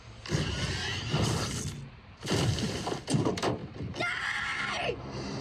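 A monster's short rapid snarl, then a series of loud crashes and breaking impacts as it attacks. Near the end a boy cries out and gasps.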